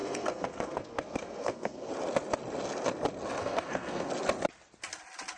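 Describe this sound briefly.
Skateboard wheels rolling on concrete and asphalt, a continuous rough rumble broken by frequent sharp clacks of the board against the ground.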